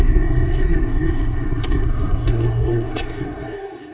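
A loud, steady low rumble with a thin steady high tone and scattered faint clicks, fading away over the last second.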